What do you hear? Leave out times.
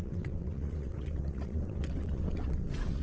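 Steady low rumble aboard a bass boat, with faint scattered light ticks and taps.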